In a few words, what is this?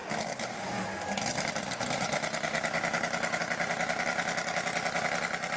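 truck engine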